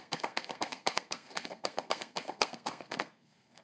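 A deck of oracle cards being shuffled by hand: a rapid, irregular run of soft card slaps and flicks that stops about three seconds in.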